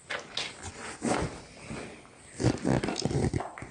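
Short rustles, scrapes and light knocks of small objects being handled, coming irregularly about half a dozen times, strongest a little before the three-second mark.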